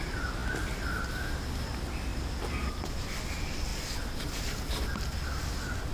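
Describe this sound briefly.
Forest ambience.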